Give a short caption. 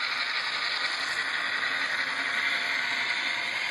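HO-scale model coal train of hopper cars rolling past on the layout: a steady rushing clatter of small metal wheels on the rails, with the hum of the locomotive motors.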